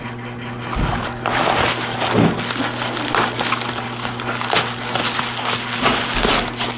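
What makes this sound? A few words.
bubble wrap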